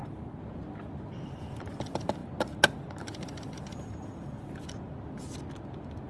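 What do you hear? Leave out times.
Office room noise with scattered clicks and knocks.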